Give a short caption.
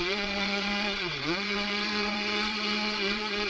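KTM 65cc two-stroke motocross engine heard on board the bike, revving up and dropping back again and again as the rider accelerates and backs off through the track's sections.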